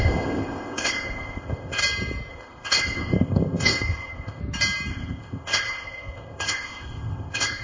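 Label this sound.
crossing bell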